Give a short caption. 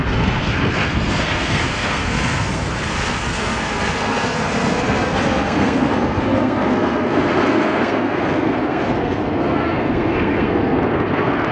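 Canadair CT-114 Tutor jets, each with a single J85 turbojet, roaring steadily as the formation flies past.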